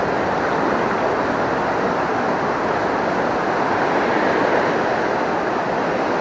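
Shallow river running over stones and weed, a steady rushing, with one small click about a third of half a second in.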